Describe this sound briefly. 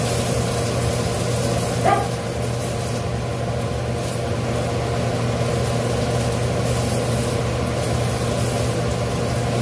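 Pork ribs frying in hot oil, a steady sizzle over a constant low hum.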